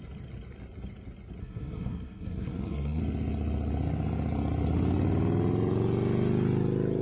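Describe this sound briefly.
Harley-Davidson motorcycle's V-twin engine accelerating as the bike rides up toward and past, growing louder with its pitch climbing steadily.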